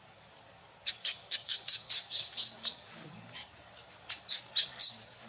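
Two quick runs of sharp, harsh squawking animal calls, about five a second: nine in the first run, then four more a little later. A steady high insect drone runs underneath.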